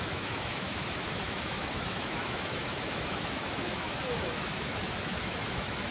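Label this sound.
stream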